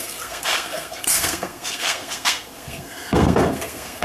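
Rustling and scraping of handling noise, then a heavy thud about three seconds in and a second knock near the end as the Comgrow Robo 3018 CNC's metal T-slot base is set down on a wooden workbench.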